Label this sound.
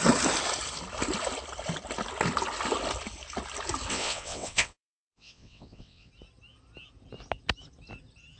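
water splash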